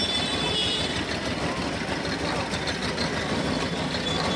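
Engine-driven sugarcane crusher running steadily, a continuous low mechanical hum and rattle.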